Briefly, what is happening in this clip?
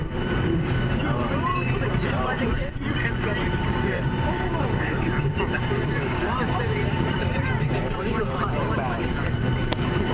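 Steady cabin drone of a Boeing 757 taxiing after landing, the engines at low power giving a constant hum with steady whining tones.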